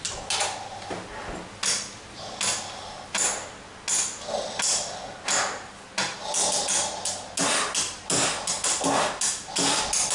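An improvised percussion beat of sharp clicks and pops made by a group of people, starting as single clicks about every three-quarters of a second and becoming a dense, layered rhythm of several clicks a second about halfway through.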